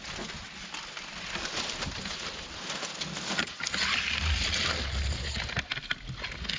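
Dry cattail stalks rustling and scraping along a small boat and over the camera as the boat is pushed through a reed bed: a dense, crackling rustle that grows louder about three and a half seconds in, with a low rumble at that point.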